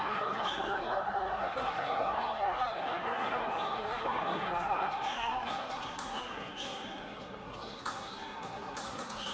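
Indistinct voices echoing in a large fencing hall, with sharp clicks and footfalls from fencers on the piste scattered through.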